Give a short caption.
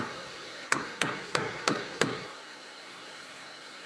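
Hammer driving nails.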